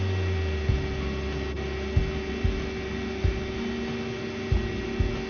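Steady electrical hum, with a few soft low thumps scattered through it.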